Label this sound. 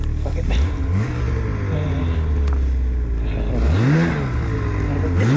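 snowmobile engine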